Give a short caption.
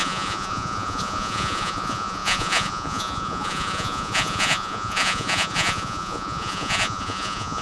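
Camera shutters firing in short bursts of quick clicks, scattered irregularly, over a steady high-pitched hum.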